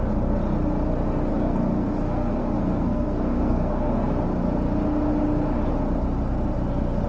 Dresden Fährstelle Kleinzschachwitz, Dresden, Deutschland - Car and passenger ferry Pillnitz
Car and passenger ferry Pillnitz
with Olympus L11 recorded
Sachsen, Deutschland, 7 August